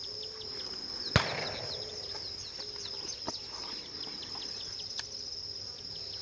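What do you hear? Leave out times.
Three shotgun shots from other guns on the dove shoot.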